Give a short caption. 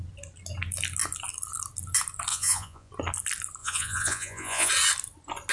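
A person eating noodles with a fork: irregular chewing and mouth sounds, broken by small sharp clicks.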